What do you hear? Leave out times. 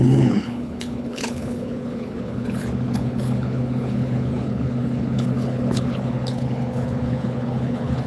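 Close-up chewing and biting of a soft-bread sandwich.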